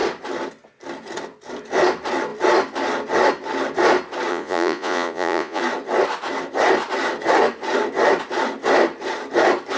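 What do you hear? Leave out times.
Western push-style hand saw cutting through a wooden block held in a bench vise, in quick back-and-forth strokes.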